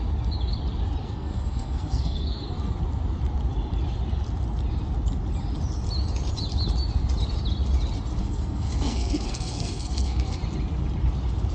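Outdoor ambience with a steady low rumble, short bird chirps every few seconds, and faint patter and rustling of grey squirrels scampering and digging in dry leaf litter.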